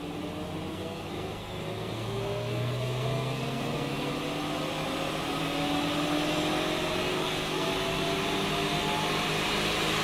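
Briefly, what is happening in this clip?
Turbocharged 2.0-litre four-cylinder of a stock VW Golf GTI Mk8 running hard on a chassis dynamometer.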